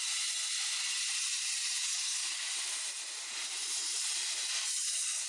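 1918 Kerr Stewart narrow-gauge steam locomotive hissing steadily as steam blows from its open cylinder drain cocks while it moves slowly off. The hiss swells louder about four and a half seconds in.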